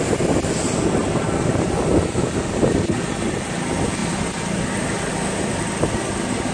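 Motorboat running under way across choppy lake water, heard from the helm behind the windshield: a steady engine rumble mixed with rushing water and wind.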